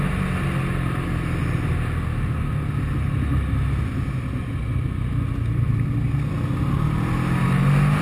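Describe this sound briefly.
Motorcycle engine heard on board under rushing wind.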